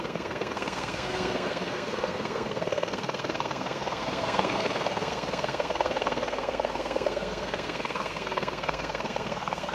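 Helicopter flying low nearby with a steady rotor beat, getting a little louder around the middle.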